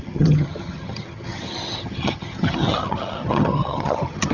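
Rustling and knocking of a phone being handled and shifted about in a cramped hiding spot: a dull thump about half a second in, soft rustling, then a few sharp knocks near the end.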